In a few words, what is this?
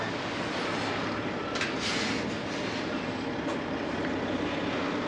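semi truck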